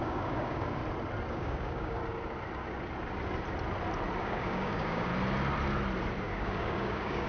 Berlin: Vermessungspunkt Maybachufer / Bürknerstraße - Klangvermessung Kreuzkölln ::: 18.01.2011 ::: 16:51